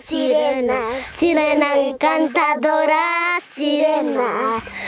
Speech > Conversation / Crowd
VOCAL - SIRENA CANTAN NIÑAS CON VACA DE FONDO - PERU
Vocal Sound. Girls singing together in unison a huayno, a typical Andean rhythm. A cow can be heard nearby.